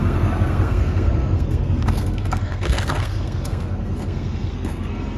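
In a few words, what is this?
truck engine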